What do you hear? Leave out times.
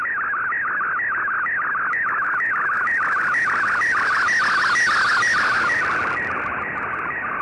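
Shortwave data broadcast sending a colour picture in Fldigi's MFSK image mode, heard through an Icom IC-R8600 receiver.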